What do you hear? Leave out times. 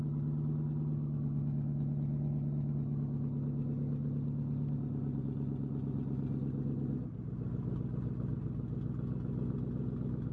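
Chrysler 300C's Hemi V8 idling through its exhaust shortly after a cold start, a steady even note.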